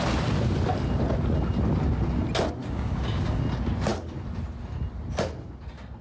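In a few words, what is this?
earthmoving machinery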